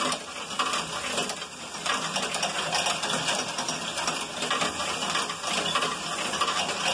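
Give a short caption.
A LEGO Technic great ball contraption loop running: motor-driven plastic gears, conveyor belts and stepper lifters clatter while plastic balls roll and knock through the modules, making a dense, continuous rattle of small clicks.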